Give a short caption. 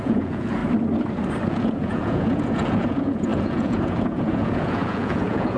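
Steady engine and road rumble heard from inside the cabin of a vehicle driving on a dirt road.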